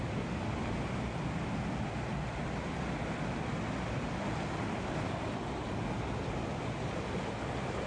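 Shallow river rushing over rocks close by, a steady loud rush of water.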